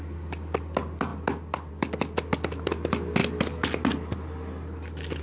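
Hands tapping and handling objects: a quick, irregular run of sharp clicks and taps, about four a second, lasting some three and a half seconds over a steady low hum.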